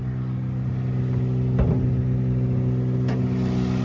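1991 Mazda 323's four-cylinder engine idling steadily, a little louder and hissier near the end, with two short knocks about a second and a half apart.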